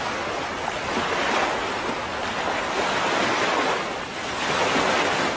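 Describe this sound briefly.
Sea surf washing on a beach.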